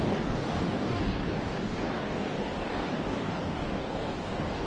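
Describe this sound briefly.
Ocean surf breaking and washing on a beach.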